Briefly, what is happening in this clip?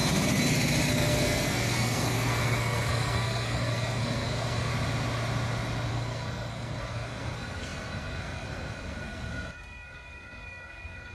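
Adelaide Metro 3000-class diesel railcar passing close.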